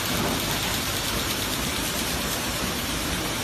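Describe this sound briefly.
Steady din of a dry-cell battery production line, its rotary assembly machines running continuously.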